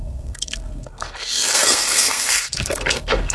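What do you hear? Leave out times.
Coca-Cola poured from a plastic bottle over ice into a glass jar.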